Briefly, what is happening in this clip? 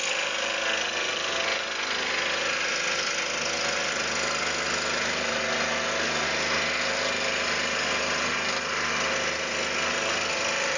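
Scroll saw running steadily, its blade cutting through a small block of elm wood.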